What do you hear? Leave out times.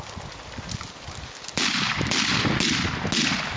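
Gunfire in a night firefight.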